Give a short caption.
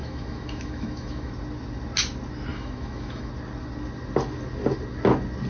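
Handling of a white plastic MacBook Air power adapter.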